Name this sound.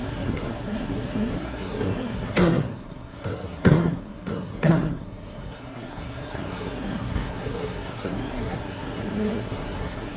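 metal knocks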